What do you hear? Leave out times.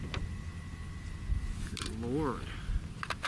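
Sharp metallic clicks and clinks of small metal objects being handled: a couple spread apart.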